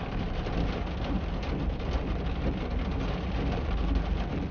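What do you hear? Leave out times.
Steady rain and city street traffic: vehicle engines and tyres going by on wet road, with a low rumble throughout.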